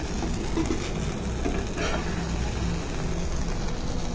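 Butter sizzling steadily on a hot nonstick dosa tawa, with a couple of faint scrapes of a steel spatula as the toasted sandwiches are lifted off the pan.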